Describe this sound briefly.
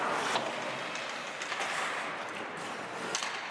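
Ice hockey skate blades scraping and carving on rink ice during play, with several sharp clacks of sticks and puck striking.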